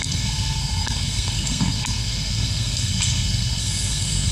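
Steady high-pitched drone of insects, over a low steady hum. Two sharp clicks about a second apart stand out in the first half.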